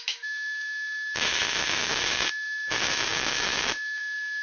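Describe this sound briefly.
Arc welding on steel parts.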